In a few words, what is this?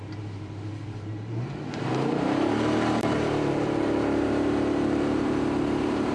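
car engine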